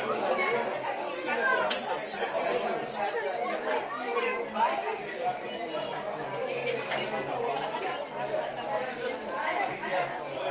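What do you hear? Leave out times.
A steady babble of many people talking at once in a large room, with no single voice standing out.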